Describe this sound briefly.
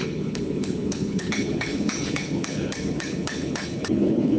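Hammer blows ringing on hot steel and an anvil, irregular strikes as a hook is bent and a hole is punched, over the steady rush of a running forge.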